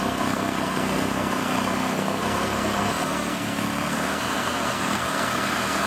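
A boat's outboard motor running steadily, with a thin wavering whine over it in the second half.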